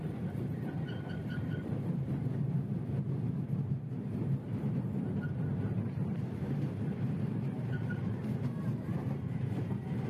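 Toy train running along its track, heard from on board in the carriage: a steady low rumble.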